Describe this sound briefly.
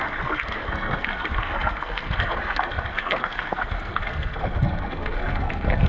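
Muffled sloshing and bubbling water with a low rumble, heard underwater through an action camera's waterproof case as swimmers move around a fishing net.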